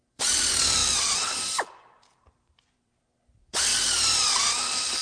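Single-speed electric drill runs twice at full speed, each time for about a second and a half, as a number 30 bit enlarges pilot holes in aluminum sheet to rivet size. Each run starts abruptly, and the whine dips slightly in pitch near its end before falling away as the motor stops.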